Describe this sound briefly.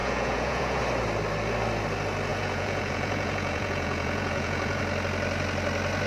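TATA backhoe loader's diesel engine running steadily under load while working earth with its front bucket.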